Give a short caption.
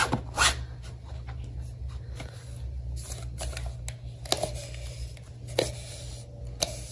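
Paintbrush and cloth rubbing and scrubbing chalk paint into upholstery fabric in short, irregular strokes, with scattered sharp taps and clicks. A steady low hum runs underneath.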